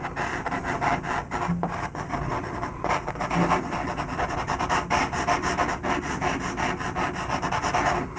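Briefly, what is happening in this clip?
Faber-Castell PITT pastel pencil shading on sanded PastelMat paper: a faint, continuous scratchy rubbing of pencil strokes.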